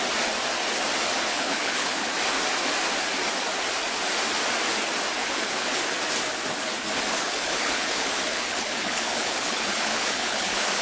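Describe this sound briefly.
Lionel and Williams O scale toy trains running on tinplate tubular track: a steady rushing rattle of metal wheels on the tin rails and the locomotive motors, with no breaks.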